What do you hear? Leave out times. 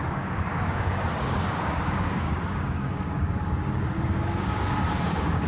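Diesel-hauled passenger train rolling past: a steady rumble of locomotives and passenger cars on the rails.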